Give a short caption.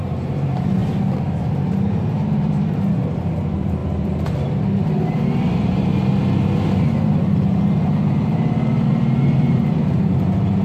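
Engine of a 2005 ElDorado National EZ-Rider II transit bus, heard from inside the cabin.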